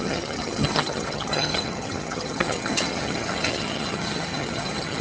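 Thick vegetable curry simmering in an aluminium pot: a steady low bubbling with a few soft pops and clicks.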